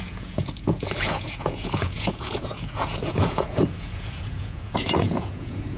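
Handling noises from gloved hands working wiring through a floor plug: scattered clicks, taps and rustles, with a louder clatter about four and a half seconds in.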